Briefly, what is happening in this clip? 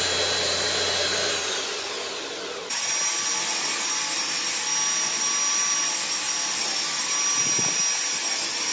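Milling spindle on a lathe running, with an end mill cutting spiral flutes into a steel tap blank: a steady motor whine.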